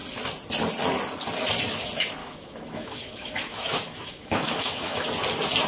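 Water splashing and trickling into a tub in uneven spurts as long wet hair is rinsed.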